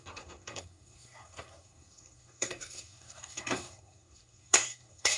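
A metal ladle stirring and scraping in a metal wok of simmering squid. Several light clinks come through the first half, then three sharp clanks of metal on the wok in quick succession about four and a half seconds in.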